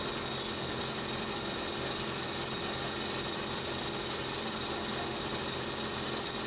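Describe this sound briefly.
Dental equipment motor running with a steady, unchanging hum made of several fixed tones.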